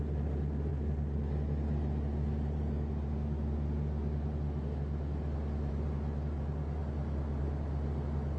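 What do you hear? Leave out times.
Steady cabin drone of an Embraer EMB-120 Brasilia's twin turboprop engines and propellers in flight, heard from inside the cabin: a loud, even low hum with several held tones.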